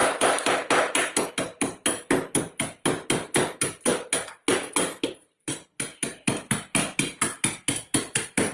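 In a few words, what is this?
frost scraping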